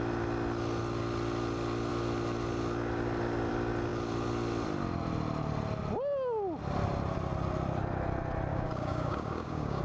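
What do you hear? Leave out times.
Coleman CT200U-EX minibike's single-cylinder four-stroke engine pulling hard under throttle, now geared through a 9-tooth jackshaft and 60-tooth rear sprocket.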